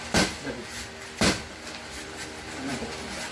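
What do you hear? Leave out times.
Boxing gloves smacking into handheld focus mitts.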